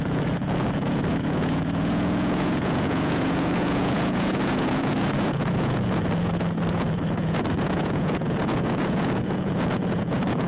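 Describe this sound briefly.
Motorcycle engine running under way, loud.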